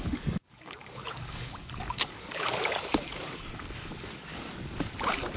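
Lake water lapping and sloshing gently against a float tube, with a few small clicks and two soft swells of splashing.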